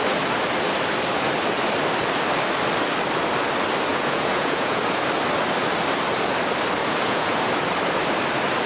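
A large waterfall close by: a steady rush of water pouring over the falls and churning in the pool below.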